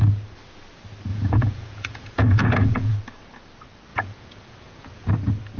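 Handling noise on a kayak: irregular knocks and hollow thumps as a fishing rod and rig are moved about against the hull, with a few sharp clicks. The loudest thumps come about two and a half seconds in, and another group near the end.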